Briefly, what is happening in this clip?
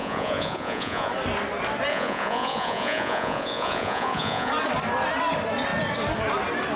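Basketball game sounds in a gymnasium: a ball dribbling on the hardwood court and sneakers squeaking, over steady spectator chatter echoing in the hall.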